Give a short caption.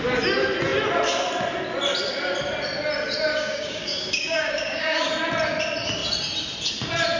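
A voice going almost without a break, echoing in a large gymnasium, over a basketball bouncing on the hardwood floor.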